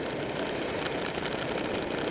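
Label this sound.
motorcycle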